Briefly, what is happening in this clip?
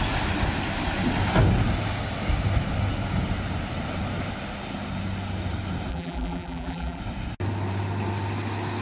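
Heavy Tata diesel trucks running under load as they crawl through deep mud, a steady low engine hum over the rough noise of tyres churning through the mud.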